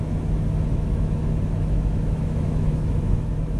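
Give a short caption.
Light single-engine propeller aircraft's engine and propeller running steadily in flight, a constant low hum with no change in pitch, heard inside the cockpit.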